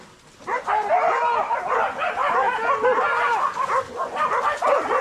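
A pack of boar-hunting dogs yelping and barking together, many voices overlapping, in full cry during the chase; it breaks out about a second in after a brief lull.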